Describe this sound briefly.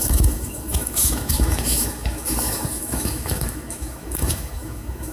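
Scattered small clicks, taps and brief scrapes of hands working with coil wire and small tools.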